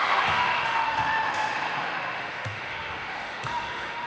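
Voices of players and spectators talking and calling out in a gym between volleyball rallies, louder in the first second or so, with a volleyball bouncing on the hardwood floor several times.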